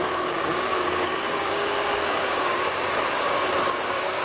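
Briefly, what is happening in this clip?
A 24-volt cordless electric chainsaw with a 12-inch bar cutting through a fallen oak: a steady motor whine over the rasp of the chain in the wood.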